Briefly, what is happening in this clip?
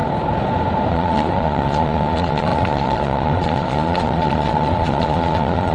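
Steady drone of a ship's machinery and ventilation, with a constant whine on top.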